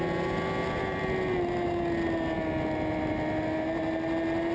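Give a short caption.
Motorcycle engine at high revs on a race track.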